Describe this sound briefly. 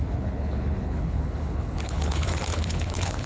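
A foil snack bag of hot Cheetos crinkling and rustling in irregular spells as a hand digs in and pulls chips out.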